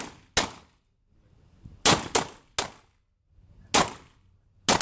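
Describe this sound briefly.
Gunfire from several shooters firing at will on a range line: an irregular string of single shots, often two in quick succession, each with a short ringing tail.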